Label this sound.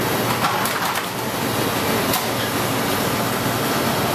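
kitchen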